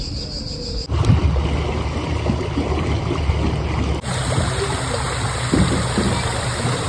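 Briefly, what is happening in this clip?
Steady rushing and splashing of water trickling down a mossy cliff face into a lake.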